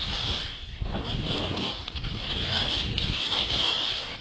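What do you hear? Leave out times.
Skis hissing and scraping over packed snow during a downhill run.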